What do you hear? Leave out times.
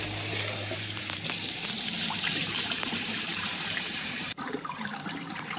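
Kitchen tap water running into a steel bowl of rice being rinsed, and the cloudy rinse water poured off into the sink.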